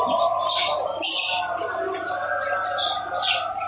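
Birds chirping in short, high calls, about five times, the loudest about one and a half seconds in. A sharp click comes at the very end.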